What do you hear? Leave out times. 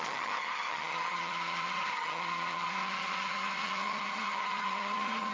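Toyota AE86's dry-sump 4A-G twin-cam four-cylinder engine, heard from inside the cabin, revving up and down again and again under hard driving.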